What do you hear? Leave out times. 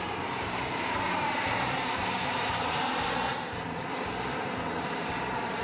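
Turbine-powered radio-controlled scale Eurocopter EC135 model helicopter flying: a loud, steady turbine whine over a rushing noise. The whine's pitch bends down and up a few times as the model passes.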